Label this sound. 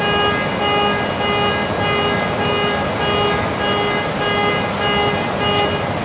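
car alarm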